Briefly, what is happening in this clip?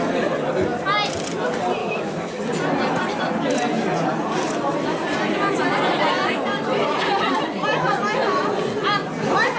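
Group chatter: many overlapping girls' voices talking at once, steady throughout.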